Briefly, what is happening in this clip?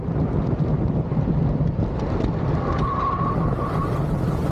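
Go-kart engine running at a nearly steady pitch, with heavy wind noise on the microphone.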